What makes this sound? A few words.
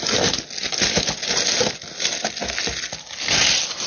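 plastic wrapper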